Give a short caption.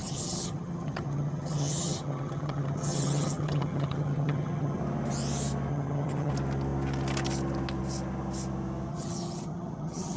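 Aerosol spray paint can hissing in repeated bursts of varying length, with short gaps between strokes.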